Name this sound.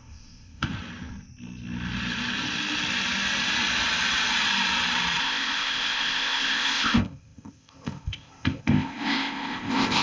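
drill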